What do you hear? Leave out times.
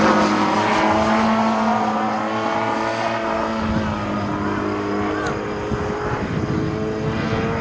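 Radio-control model airplane flying overhead.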